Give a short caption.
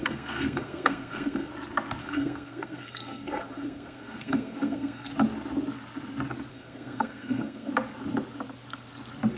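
A plastic spatula stirring sodium hydroxide into water in a stainless steel pitcher, mixing a lye solution.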